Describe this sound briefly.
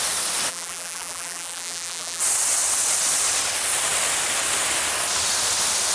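Waterfall.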